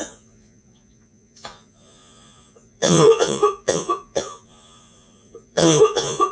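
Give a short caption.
A girl's barking cough in repeated fits.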